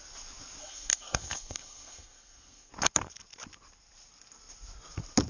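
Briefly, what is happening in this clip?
Footsteps through dry leaf litter and brush, with several sharp snaps and cracks of twigs and branches.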